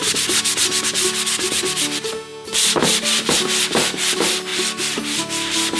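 A 220-grit sanding sponge rubbed by hand over the painted wood of a step stool in quick, even back-and-forth strokes, several a second, with a brief pause about two seconds in. The sponge is scuffing the flat surfaces to smooth spray bumps and distress the white paint coat.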